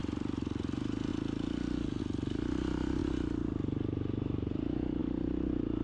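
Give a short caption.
Husqvarna FE250 enduro motorcycle's single-cylinder four-stroke engine running as the bike is ridden, holding a fairly steady note.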